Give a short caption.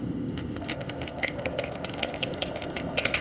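Plastic spoon stirring hot cocoa in a glass measuring cup: a quick run of light clicks against the glass.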